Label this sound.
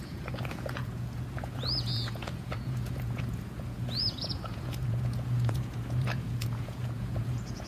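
bird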